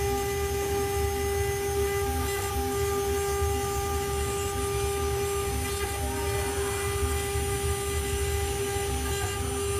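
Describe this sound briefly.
CNC wood router running: the spindle whines steadily while a small end mill cuts a pocket into a wooden board.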